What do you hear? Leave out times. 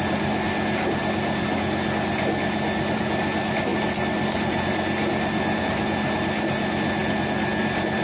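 Paddy-field water pump motor running with a steady hum.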